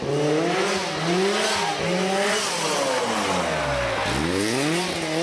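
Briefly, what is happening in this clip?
Rally car engine under hard acceleration, its pitch climbing and falling back several times as it revs through the gears.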